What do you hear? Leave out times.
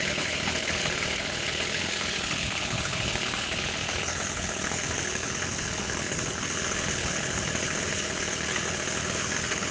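O.S. FS-26S four-stroke glow engine of a 1/12th scale live diesel locomotive, running steadily.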